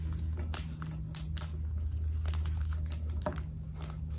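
Origami paper being folded and creased by hand on a tabletop: scattered short crinkles and taps.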